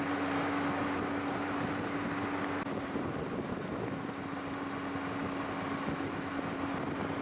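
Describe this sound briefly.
Car driving along a road: steady engine hum and tyre and road noise, with no change in pace.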